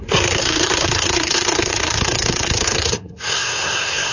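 Reciprocating saw (Sawzall) cutting through a cab mount bolt that spins instead of unscrewing. It runs steadily, stops briefly a little past halfway, then starts again.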